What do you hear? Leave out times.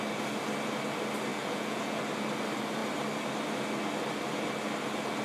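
Steady air-conditioning hum and hiss, with a low tone and a faint high tone, unchanging throughout.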